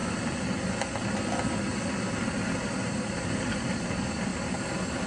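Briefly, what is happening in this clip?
Gas burner firing a homemade raku kiln: a steady, even rushing of the burning gas flame.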